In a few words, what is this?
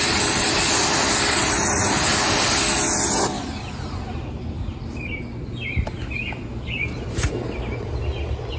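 pressure washer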